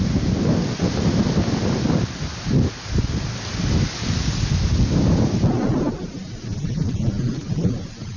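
Gusty wind buffeting the camera microphone: an uneven low rumble that rises and falls in gusts. A higher steady hiss runs with it and dies away about six seconds in.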